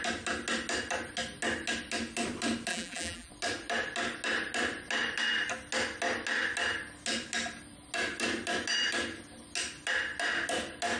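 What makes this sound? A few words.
hammer on anvil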